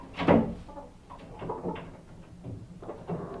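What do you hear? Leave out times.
Chickens settling on their roost for the night, making sleepy cooing and soft clucking noises mixed with short scratchy clicks.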